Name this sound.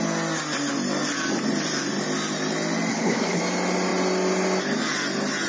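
juicer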